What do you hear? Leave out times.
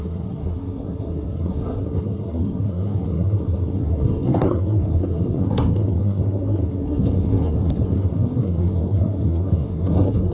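Inside a vehicle's cabin driving slowly on an unpaved dirt road: a steady low rumble of engine and tyres, with a few sharp knocks along the way.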